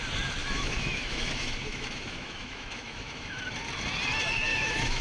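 Wooden roller coaster ride: a steady rush of wind and the rumble of the train on the wooden track, with riders screaming. A long high scream comes about three and a half to four and a half seconds in.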